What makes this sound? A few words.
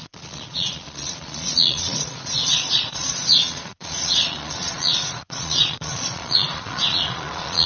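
straight razor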